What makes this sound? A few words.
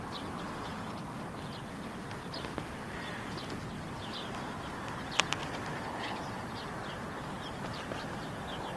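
birds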